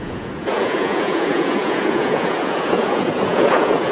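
A steady, loud rushing noise that cuts in abruptly just under a second in.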